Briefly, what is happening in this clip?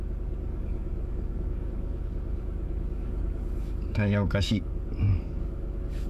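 Steady low hum of a Lexus GX460's V8 engine and drivetrain inside the car's cabin, running at around 1,000 rpm.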